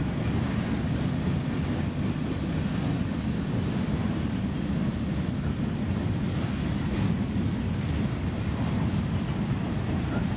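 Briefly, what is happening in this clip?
CSX mixed freight train's cars (tank cars, covered hoppers and gondolas) rolling past: a steady low rumble of wheels on rail, with a few light clicks.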